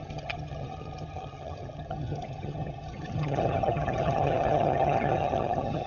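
Muffled underwater rushing and bubbling, as picked up by a camera in a waterproof housing near scuba divers. It swells louder from about halfway through for a couple of seconds, then eases.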